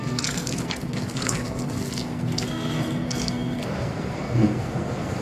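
Wet squelching and squishing of a hand kneading chicken pieces in a thick marinade, in irregular soft clicks and smacks that stop about three and a half seconds in, followed by a faint steady hiss.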